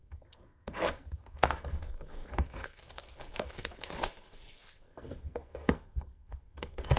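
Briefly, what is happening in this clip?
Plastic shrink-wrap being torn and crinkled off a sealed trading-card box: a few small clicks.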